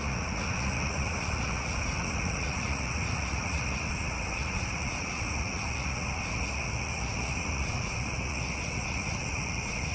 Insect chorus near Allstate HQ
Insects swarm the forests in the suburbs of Chicago.
IL, USA